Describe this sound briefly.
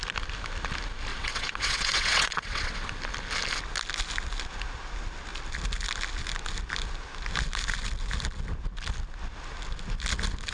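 Typhoon eyewall wind blowing hard on the microphone, a steady low rumble that swells and eases in gusts, with driving rain hitting the camera in many sharp ticks.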